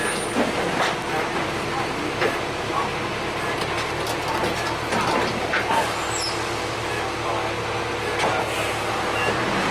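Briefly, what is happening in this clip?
Interior of a 2005 Gillig Phantom transit bus under way: the Cummins ISL diesel engine runs steadily under road noise and cabin rattles.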